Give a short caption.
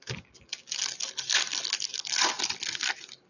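Foil wrapper of a Panini Mosaic basketball card pack being torn open and crinkled by hand: a few light rustles.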